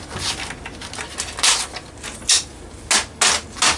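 Sheets of paper being handled and slid into place, heard as a handful of short, sharp rustles and scrapes.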